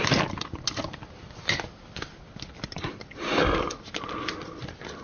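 Light handling noise: a clear plastic zip-top bag crinkling softly and scattered clicks from a tape measure as both are handled, with one sharper click about one and a half seconds in and a brief rustle near the middle.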